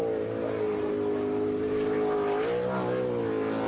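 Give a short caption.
Jetsprint Superboat's V8 engine running at high revs. Its pitch dips and climbs back several times as the throttle comes off and on again through the corners.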